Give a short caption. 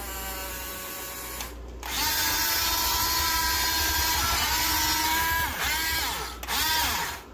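Electric motors and gearboxes of a Huina 1/14-scale RC excavator whining in a series of short stop-start runs as the tracks and boom are driven, the pitch rising and falling with each move.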